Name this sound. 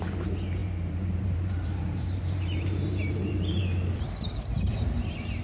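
bird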